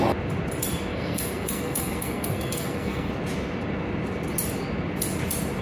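Hairdressing scissors snipping through damp hair: a run of short, crisp snips at an uneven pace, a few each second.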